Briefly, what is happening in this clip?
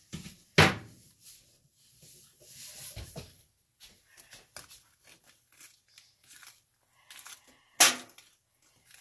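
Wet, sticky homemade slime being stirred in a plastic bowl with a utensil: scattered soft scrapes and clicks.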